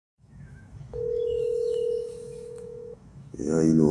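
Telephone ringback tone heard through a smartphone on speakerphone while an outgoing call rings: one steady tone lasting about two seconds. A voice speaks briefly near the end.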